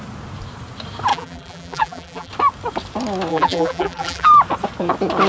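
Chickens clucking: a run of short clucks starting about a second in, with two longer drawn-out calls about three and five seconds in.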